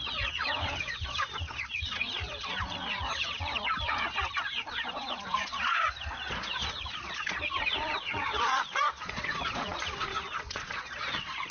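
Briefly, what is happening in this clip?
A flock of chickens clucking and chirping busily and without pause as they feed.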